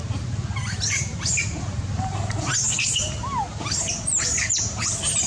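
A quick run of short, high-pitched animal squeals and chirps, each falling sharply in pitch, coming thicker in the second half, over a steady low rumble. The sound starts after a half-second gap.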